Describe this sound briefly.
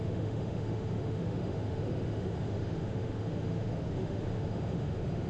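Steady in-flight cockpit noise of a Cessna Citation Mustang light jet: airflow and the hum of its twin turbofans, a constant low-pitched rush with a faint high whine above it.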